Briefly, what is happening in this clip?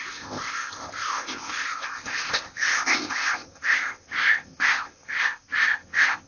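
Hand milking a cow.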